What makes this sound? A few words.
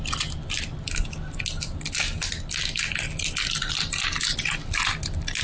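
plastic wrapper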